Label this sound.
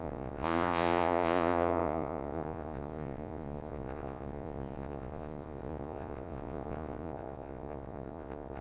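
ATM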